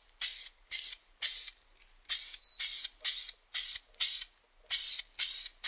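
Aerosol rattle can spraying primer in short bursts of hiss, about two a second, with a brief pause about four and a half seconds in.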